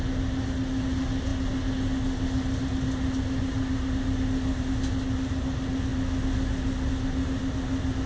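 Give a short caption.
A water taxi's engine running steadily underway, a constant one-pitch hum over a low rumble, with wind and water noise on deck.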